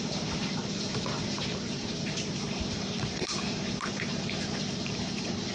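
Steady hiss of tropical rain, with a few sharp clicks over it: a loud pair about three seconds in and a few lighter ones soon after.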